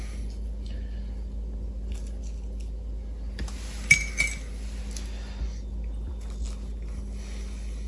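Fork and knife working baked fish off the bone: faint scrapes and small clicks, with one sharp clink of the metal cutlery about three and a half seconds in, over a steady low hum.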